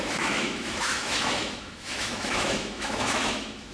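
A cotton karate gi snapping and bare feet stamping on foam mats as down blocks and stepping punches are thrown: several sharp cracks about a second apart, the first the loudest.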